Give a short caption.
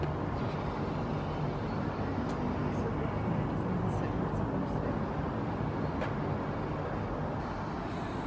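Steady outdoor rumble of distant road traffic, with faint, indistinct talking.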